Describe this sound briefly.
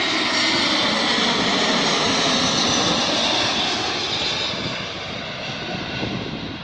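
Airbus A321 airliner on landing approach with gear down, its twin jet engines' whine and rumble growing louder as it comes in low overhead.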